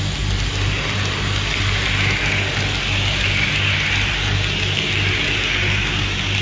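H0 model freight train of metal container cars rolling along Märklin track: a steady hiss of wheels on rails that swells about one and a half seconds in as the train comes close, over a low hum.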